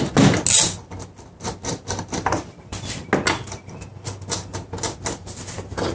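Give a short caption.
A socket ratchet clicking as it backs out the 10 mm bolts on a plastic engine cover, in quick runs of clicks.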